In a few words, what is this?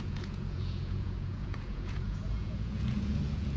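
engine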